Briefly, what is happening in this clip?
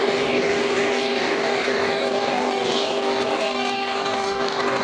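Motorboat engine running at a steady pitch.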